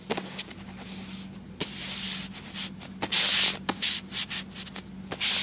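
Cardboard postcards being slid and laid out on a carpet by hand: several short scraping, rubbing bursts with a few light taps, over a faint steady hum.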